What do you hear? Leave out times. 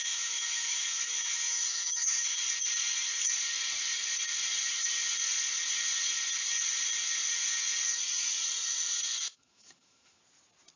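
Stark belt and disc sander running while a small wooden disc is pressed against its sanding disc: a steady sanding hiss over a low motor hum.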